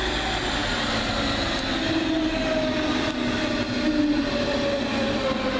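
Red DB regional electric multiple unit running past along the platform: rumble of the wheels on the rails with the whine of the electric traction drive, several tones gliding slowly down in pitch. It grows louder over the first couple of seconds as the train draws level.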